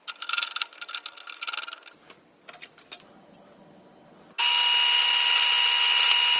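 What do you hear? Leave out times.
Wood lathe running with a steady motor whine while a hand-held turning tool cuts a spinning wood blank, a hiss of cutting as shavings come off.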